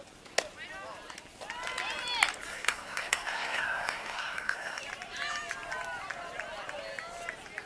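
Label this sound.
baseball bat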